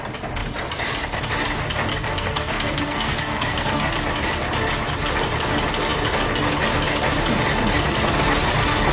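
Hand-cranked shaved-ice machine being turned fast, its blade grinding ice in a rapid, steady rattle that grows a little louder.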